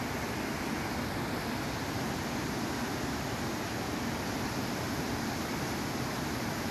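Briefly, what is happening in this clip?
Bad Gastein waterfall on the Gasteiner Ache: heavy white water pouring down a steep rocky cascade, a loud, steady rushing.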